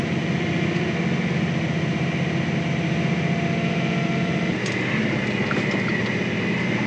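Tractor engine running steadily under load while pulling a corn planter. About four and a half seconds in there is a click and the low rumble deepens.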